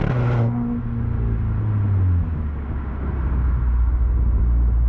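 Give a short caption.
Turbocharged 2.0-litre four-cylinder of a 2019 Volvo V40 T5 through a Polestar exhaust, heard close at the rear of the car. It runs at a steady low drone.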